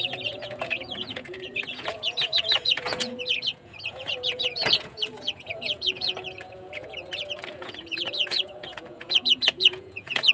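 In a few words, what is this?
chicks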